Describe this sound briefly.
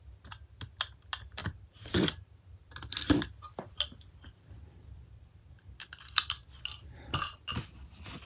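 Utility knife slitting the packing tape on a cardboard box: a string of short, irregular cutting and tearing strokes against the cardboard.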